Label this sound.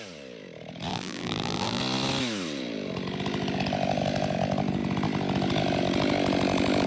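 chainsaw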